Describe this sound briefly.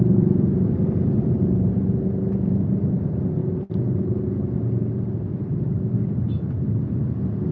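Road traffic heard from inside a car creeping through a jam.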